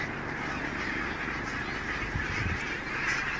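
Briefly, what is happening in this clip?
A large flock of geese calling overhead: a continuous chorus of many overlapping honks.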